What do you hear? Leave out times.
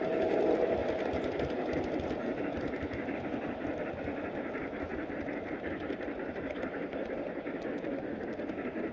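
Model train running along its track.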